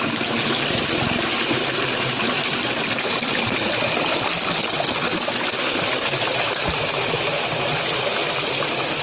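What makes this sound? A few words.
river water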